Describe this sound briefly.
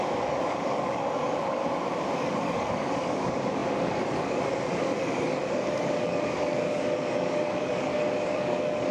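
Tokyo Metro 6000-series subway train heard from inside the car.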